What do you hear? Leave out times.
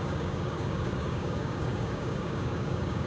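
Steady, even drone of running shipboard machinery, deepest and strongest at the bottom, with no distinct events.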